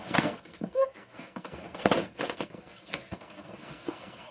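Taped cardboard shipping box being torn open by hand, the cardboard and tape ripping in several short bursts.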